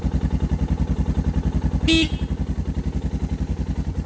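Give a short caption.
2015 Suzuki DR650's 644 cc single-cylinder four-stroke engine idling steadily, just fired up on a cold start.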